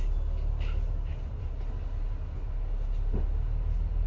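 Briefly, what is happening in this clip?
Double-decker bus's engine running with a steady low rumble, heard from the upper deck.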